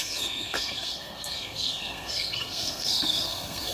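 Small birds chirping over and over in short, high, curved calls, with a few sharp clicks in between, the clearest one just under a second in.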